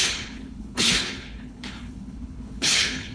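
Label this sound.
breathing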